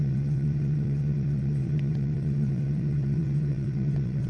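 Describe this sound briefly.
Steady cabin drone of a jet airliner on the ground, its engines at idle, with a strong low hum and a faint higher tone, unchanging throughout.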